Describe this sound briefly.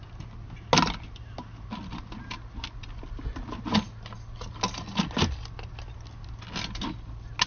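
Irregular sharp plastic knocks and clicks as the lid assembly of a Lectrasan marine toilet treatment unit is worked loose and lifted off its housing.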